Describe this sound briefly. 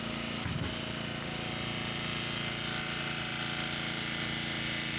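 Small petrol engine of a portable hydraulic power unit for Jaws of Life rescue tools, running steadily under the cutting work. A few sharp cracks stand out over it.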